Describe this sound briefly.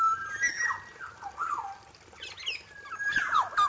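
Male black-naped oriole singing.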